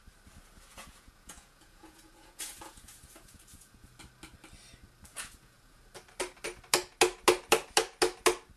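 Plastic blender jug being knocked about ten times in quick succession, roughly four a second, a little over six seconds in, to shake loose the oat-biscuit crumbs. Before that come faint clicks and rustling of crumbs being poured into a foil tray.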